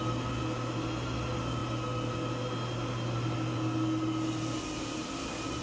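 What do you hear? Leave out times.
Electric floor sanders running steadily on new hardwood: a handheld edger working along the wall, with a walk-behind floor sander.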